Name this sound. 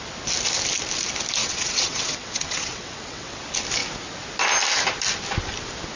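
Allen keys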